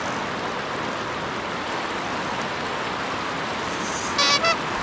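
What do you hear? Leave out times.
Steady rush of river water flowing.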